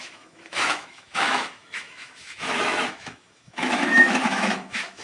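Steel mould of a cement block vibration press rattling in a series of short, irregular bursts, about six in all. The longest and loudest lasts about a second, near the end.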